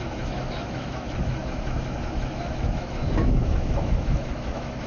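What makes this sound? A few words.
truck engine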